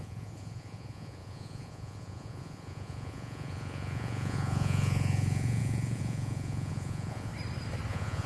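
A low, steady rumble that swells about four and a half seconds in and stays louder.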